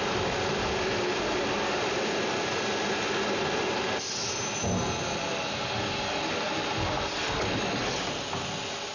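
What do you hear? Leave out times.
1981 Illig UA150 vacuum-forming machine running through a forming cycle, a loud steady machine noise.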